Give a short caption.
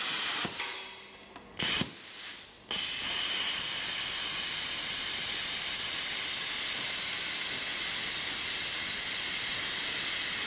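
A 4.5-inch angle grinder with a thin slitting disc cutting steel: a loud, steady, high hissing scream.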